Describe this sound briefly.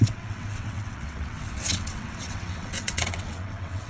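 A ferret and a Border Collie scuffling in play: two sharp knocks and scattered light clicks and rustles over a steady low hum.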